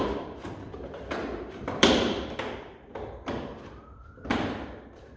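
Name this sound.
knock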